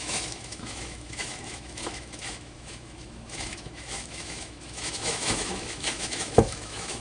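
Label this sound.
frying oil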